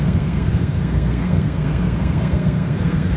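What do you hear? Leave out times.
Steady low rumble of a DART light rail train running, heard from inside the passenger car.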